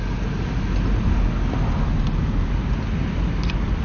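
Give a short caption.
Steady low rumble of wind and road noise while riding.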